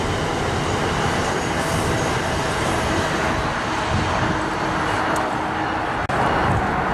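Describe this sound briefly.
A passenger train passing close by, with a steady rush of wheels on rails.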